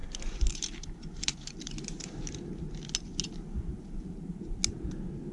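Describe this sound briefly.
Climbing hardware clinking and scraping against granite in scattered sharp clicks, over a steady low rumble.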